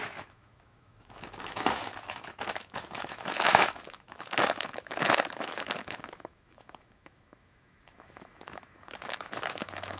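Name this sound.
plastic bag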